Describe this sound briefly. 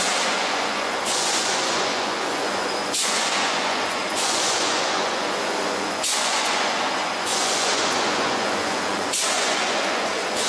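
Transformer radiator panel roll-forming line running.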